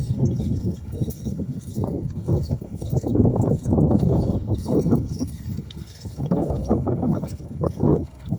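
Wind buffeting the microphone of a phone carried on a moving bicycle: a loud, rough low rumble that swells and drops and eases off near the end.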